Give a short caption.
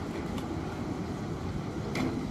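TU2 narrow-gauge diesel locomotive's engine running as it moves slowly past, a steady low rumble that grows louder as it comes close, with a few sharp clicks and knocks from the wheels and track.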